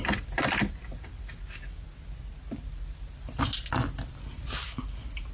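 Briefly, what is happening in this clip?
Phillips screwdriver working the radio's mounting-bracket screws out of a car dashboard: a run of small clicks and ticks, with a few louder clicks now and then.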